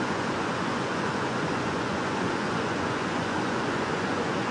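Fast-flowing creek water rushing steadily.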